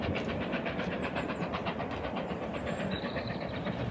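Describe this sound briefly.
A train hauled by the steam locomotive GWR 7029 Clun Castle running away into the distance.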